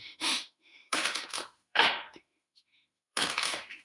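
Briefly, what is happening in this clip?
A tarot deck being shuffled by hand before cards are drawn.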